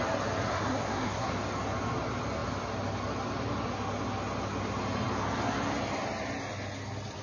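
Farm machinery running steadily: a tractor engine and grain auger conveying peas, a continuous mechanical hum and rush that eases slightly near the end.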